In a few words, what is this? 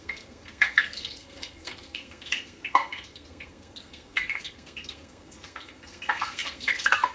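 frying oil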